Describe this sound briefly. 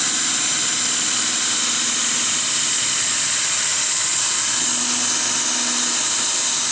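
Power drill run at full speed without letting off, spinning the shaft of an X13 variable-speed blower motor used as a generator under a lamp load: a steady, even drill whine with the hum of the spun motor.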